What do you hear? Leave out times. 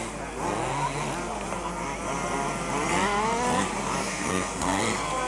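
Several 1/5-scale off-road RC buggies' small two-stroke petrol engines racing, their pitches rising and falling over one another as they rev and lift off through the corners.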